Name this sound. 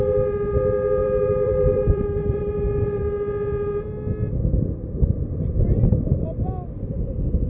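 car horn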